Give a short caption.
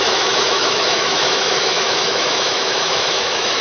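Kubota ER470 combine harvester running as it moves off through standing rice. A steady diesel engine and threshing-machine noise grows gradually fainter as it pulls away.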